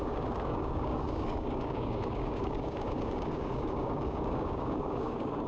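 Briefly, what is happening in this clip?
Mountain bike riding at speed: steady wind rush on the microphone over the rumble of fat-bike tyres rolling on a dirt trail.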